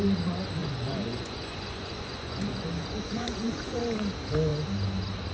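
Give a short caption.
Crickets trilling steadily.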